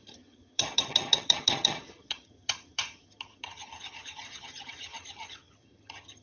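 A metal spoon scraping and knocking against a frying pan. The strokes are quick and loud for about a second, then turn to lighter stirring through the liquid in the pan, which stops near the end.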